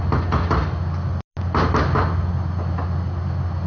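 A metal kitchen utensil knocking and clinking against metal cookware in a few quick clusters, over a steady low hum.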